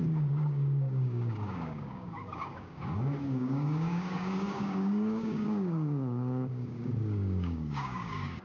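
Fiat Cinquecento's engine driven hard through a cone course: the revs fall away, climb again from about a third of the way in, then drop once more. A short burst of tyre squeal comes near the end.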